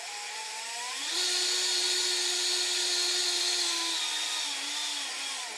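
Electric countertop blender running with a jug of batter. The motor whine climbs to a higher, louder speed about one and a half seconds in, holds steady, then steps down to a lower speed over the last two seconds.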